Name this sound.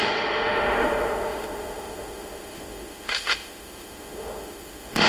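rifle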